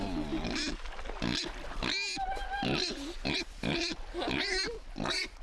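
A piglet squealing in a series of short, high-pitched calls, some rising and falling in pitch.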